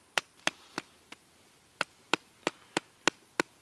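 Wooden baton striking the fatwood set in the cross-split top of a log, knocking it down into the split. The sharp wood-on-wood knocks come about three a second: four, a pause of about a second, then six more.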